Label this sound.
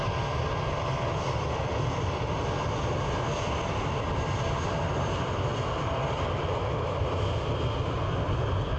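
jet engine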